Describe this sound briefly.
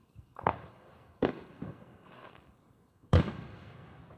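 Aerial firework shells bursting in the sky.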